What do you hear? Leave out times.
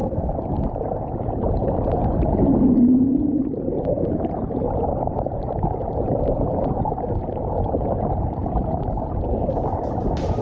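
Loud, muffled water noise, rushing and gurgling with a low rumble and almost nothing in the higher pitches, like water heard through a submerged camera housing.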